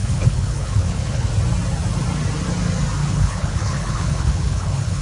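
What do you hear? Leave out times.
Steady low outdoor rumble with faint, indistinct voices and occasional small clicks.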